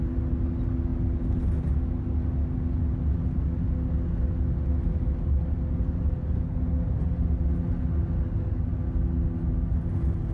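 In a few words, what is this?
vehicle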